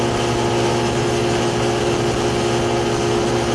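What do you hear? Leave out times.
Bass boat's outboard motor running steadily at an even speed, its pitch unchanging.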